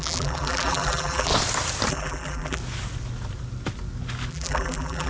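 A motor vehicle's engine running steadily under a rush of wind noise, with a few light knocks and rattles.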